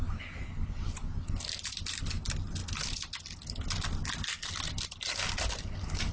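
Foil trading-card pack wrapper crinkling and tearing as a pack is ripped open: a dense run of sharp crackles starting about one and a half seconds in and stopping just before the end, over a low steady hum.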